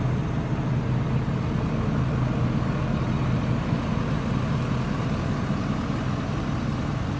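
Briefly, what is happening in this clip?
Ford F-250 pickup's engine idling steadily, a low even hum.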